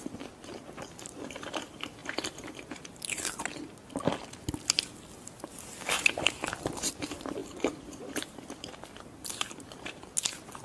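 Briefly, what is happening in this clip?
Close-miked ASMR eating: a person biting and chewing novelty food, with irregular sharp clicks and crackles of bites and mouth sounds.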